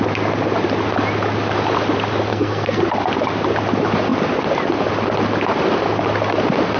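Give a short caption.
Floating glacial ice crackling and popping: many small, irregular clicks over gently lapping water among the floes, the fizz of air bubbles escaping from melting glacier ice.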